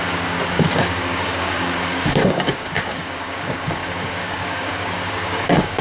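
Cats bumping and knocking a cardboard banana box from inside and on top as they play, a few dull knocks with the loudest two close together near the end, over a steady low hum.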